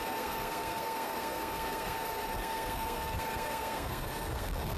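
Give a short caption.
Steady aircraft engine and airflow noise heard from aboard, with a constant high whine running through it.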